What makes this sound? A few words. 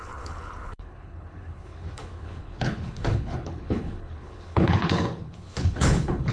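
toilet flush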